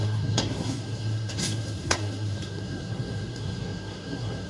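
Stir-frying rice noodles in a pan: a utensil stirring and tapping against the pan, with a few light clicks in the first half over a faint steady sizzle.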